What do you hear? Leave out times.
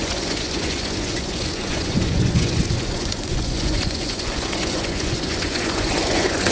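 Loose gravel of an unpaved road base crunching and crackling steadily under slow forward travel.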